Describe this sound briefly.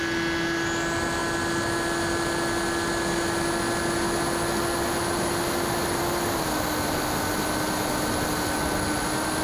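Brushless electric outrunner motor (NTM Prop Drive 35-30A, 1400 kV) spinning a 9x6 propeller on a Bixler 2 model plane in flight, heard from the plane's onboard camera.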